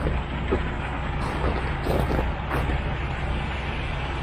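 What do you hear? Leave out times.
Concrete mixer truck's diesel engine running steadily, with short knocks and scrapes from hand tools on concrete. Later on, concrete is sliding down the truck's chute onto the mesh-reinforced pad form with a steady rushing sound.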